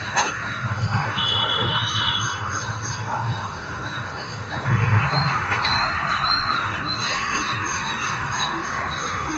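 Outdoor background of small birds chirping in short, repeated high notes over a steady hiss, with occasional low rumbles.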